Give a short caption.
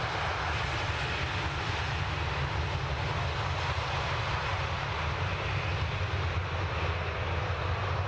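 Boeing 737-800's two CFM56-7B turbofans running loud and steady in reverse thrust as the airliner slows on the runway after landing.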